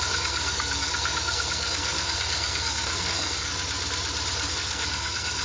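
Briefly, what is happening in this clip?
BMW R1150GS's air/oil-cooled boxer twin engine idling steadily, with an even low beat and no revving.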